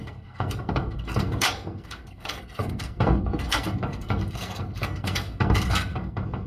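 Irregular knocks and rattles on a metal door with a lever handle, many short sharp strokes at uneven intervals over a low hum.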